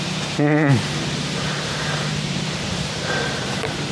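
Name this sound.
basket chains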